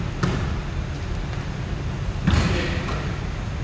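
Basketball thudding on a hardwood gym floor: a thud about half a second in and a louder one about two and a half seconds in, each ringing on briefly in the hall.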